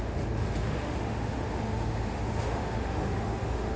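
Steady low hum and rumble of running welding-shop machinery, with a strong electrical hum underneath and a few faint taps from the workpiece being handled.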